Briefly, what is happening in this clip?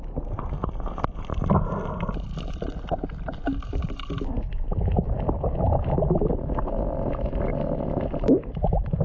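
Muffled underwater noise picked up through a submerged camera's waterproof housing: water rushing, gurgling and rumbling as the diver moves with the speargun.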